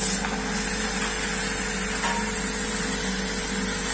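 Chakli spirals frying in hot oil: a steady sizzling hiss that swells as the batch goes in.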